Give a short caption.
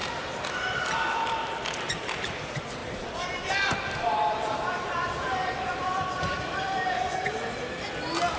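Badminton arena ambience during the warm-up: racket strikes on a shuttlecock as scattered sharp knocks under indistinct, reverberant voices.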